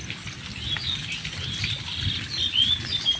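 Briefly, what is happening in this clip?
Steady rain on a waterlogged yard with birds chirping.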